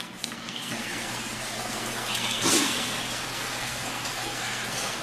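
Restroom flush: water rushing steadily for several seconds, with a brief louder burst about two and a half seconds in, over a steady low hum.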